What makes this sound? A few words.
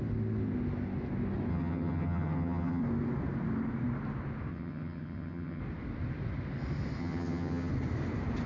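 vehicle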